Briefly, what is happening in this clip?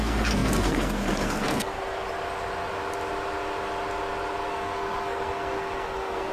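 Off-road 4x4 engines crawling over rock. First an engine runs with a heavy low rumble and scattered sharp knocks and crunches.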